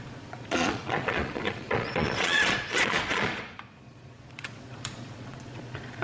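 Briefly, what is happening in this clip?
Cordless drill/driver with a socket extension running in short bursts, driving the bolts home on a plastic engine air intake duct. There are three bursts mixed with clicks and rattles.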